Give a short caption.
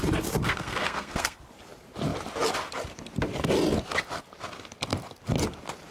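Old rubber roofing membrane being pulled and scraped off a camper's quarter-inch lauan roof deck in strips, in several noisy tearing spells with short pauses between.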